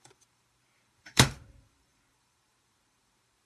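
A single sharp knock of something hard bumped or set down on a desk, about a second in, fading within half a second. A faint low hum runs underneath.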